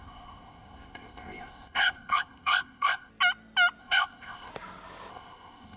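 Seven loud turkey yelps in a quick, evenly spaced run, about three a second, each note a short rising-and-falling cluck.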